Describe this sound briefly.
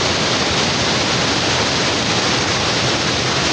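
Small waterfall and mountain stream rushing steadily over boulders into a pool.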